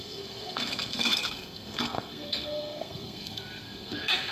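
A steel slotted spoon scraping and clinking on a ceramic plate as freshly fried chicken pieces are slid off it. A few sharp clicks come around the middle, and the loudest clink comes near the end. Hot oil sizzles faintly underneath.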